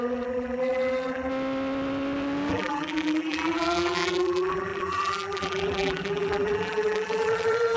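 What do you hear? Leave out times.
BMW S1000RR inline-four superbike engine running hard in a race. Its pitch sags slowly with a couple of small drops.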